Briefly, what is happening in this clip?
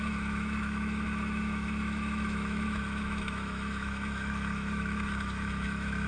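ATV engine running steadily under way.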